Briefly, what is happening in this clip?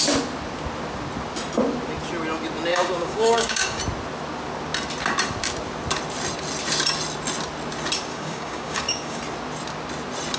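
Farrier's hand tools on the nails of a newly shod horse hoof: a run of sharp metallic taps and snaps as the protruding nail ends are cut off and clenched over.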